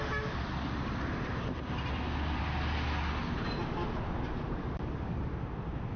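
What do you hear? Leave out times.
Busy city street traffic: cars and a heavy truck passing close, their engines rumbling louder as they go by, with car horns tooting.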